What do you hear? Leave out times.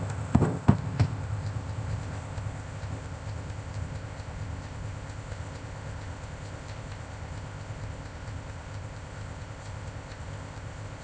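Steady low hum, like a motor or electrical hum, pulsing evenly.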